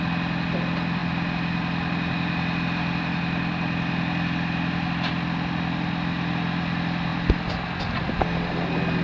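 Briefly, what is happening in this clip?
Heavy diesel machinery running as a steady low drone, from the mobile crane and heavy trucks lifting and unloading a dragline bucket.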